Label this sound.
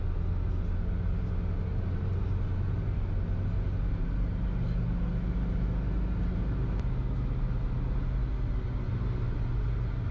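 car engine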